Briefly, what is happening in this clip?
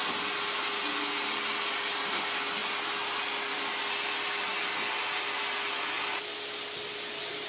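Suction motor of a screen-printing vacuum table running with a steady rushing hiss.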